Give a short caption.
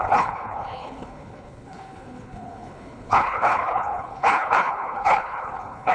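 Cardigan Welsh Corgi barking as he works the sheep.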